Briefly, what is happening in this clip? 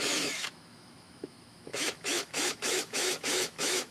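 Cordless drill boring holes into a fiberglass boat transom, the trigger pulsed so the motor whirs up and down.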